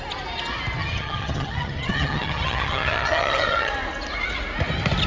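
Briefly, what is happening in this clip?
Indoor volleyball rally in an echoing gymnasium: the ball being struck and players shouting calls to each other.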